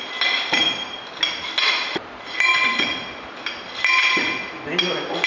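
2.6 kg drop rammer sliding down its guide rod and striking, compacting moist soil in a metal permeameter mould: a steady series of sharp metallic clinks, about two a second, each ringing briefly.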